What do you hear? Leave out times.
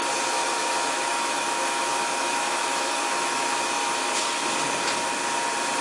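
Matsuura MAM-600HF-PC-2 CNC horizontal machining center running with its spindle head traversing: a steady mechanical hum and hiss with a constant whine.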